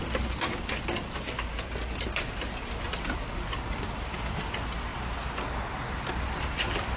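Steady outdoor background hiss with a few faint, sharp clicks from a Kerry Blue Terrier moving about on a wooden deck.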